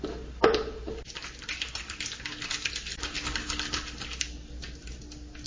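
A pump-bottle dispenser of foaming face cleanser pressed once, a sharp click, then about three seconds of fine, rapid wet crackling as the gel is worked into a lather between the hands.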